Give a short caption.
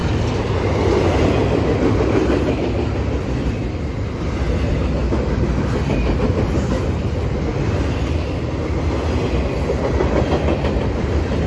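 Double-stack BNSF intermodal freight cars rolling past at speed: a steady loud rumble of steel wheels on rail, with the clickety-clack of wheels crossing rail joints and scattered clanks from the cars.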